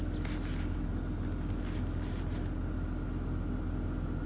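Parked car running, a steady low hum with a thin, faint high whine over it, and a few faint clicks about half a second in and again around two to two and a half seconds in.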